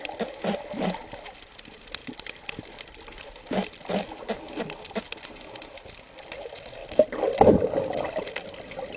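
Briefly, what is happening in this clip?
Underwater sound picked up by a snorkeler's submerged camera: a continuous water rush full of small scattered clicks and crackles, swelling and fading.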